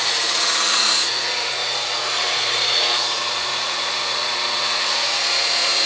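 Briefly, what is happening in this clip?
Cordless angle grinder with a homemade pressed toilet-paper disc running steadily with a high whine while grinding a wooden plank.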